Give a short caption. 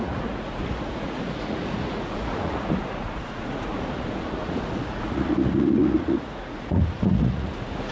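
Small waves washing onto a sandy beach, with wind buffeting the microphone.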